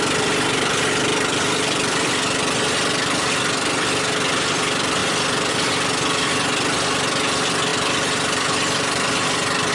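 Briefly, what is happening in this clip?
Outrigger boat's (bangka's) engine running loud and steady while underway, with a hiss across the top.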